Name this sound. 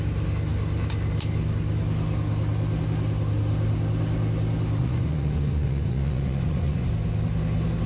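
car engine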